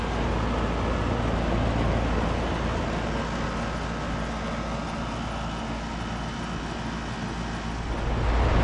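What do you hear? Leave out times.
2005 Tempstar Performance 12 SEER heat pump outdoor unit running in cool mode: a steady compressor hum under the rush of the condenser fan.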